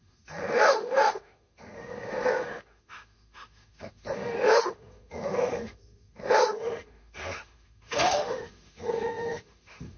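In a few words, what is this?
dog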